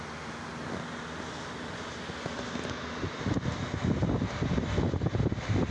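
Steady vehicle road noise. From about three seconds in, wind buffets the microphone in uneven gusts.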